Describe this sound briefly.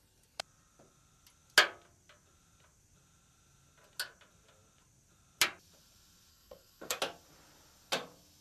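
Metal tools at work.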